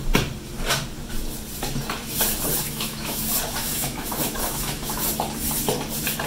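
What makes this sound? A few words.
water jug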